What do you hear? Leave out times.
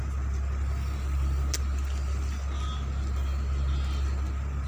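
Bangka outrigger boat's engine running steadily under way, a constant low drone with a hiss of wind and water over it.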